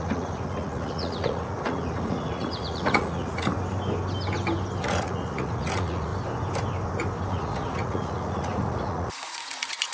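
Ratchet wrench clicking in short, irregular runs as bolts are backed out of a lawn tractor's engine.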